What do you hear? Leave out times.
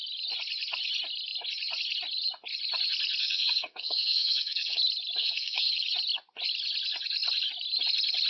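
Young black storks begging for food at the nest: a loud, hoarse, high squealing that runs almost without a break, with a few short pauses for breath.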